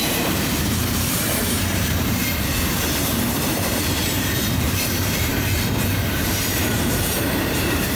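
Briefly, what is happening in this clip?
A train passing close by, its cars rolling past with a steady, unbroken noise of wheels on rails.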